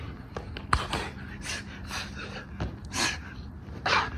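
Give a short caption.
A man gasping for breath, hard and fast, out of breath from doing burpees.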